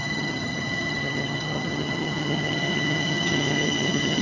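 Southeastern electric multiple unit moving through the station, its wheels rumbling on the rails over a steady high whine. A lower motor tone rises slowly in pitch as it picks up speed.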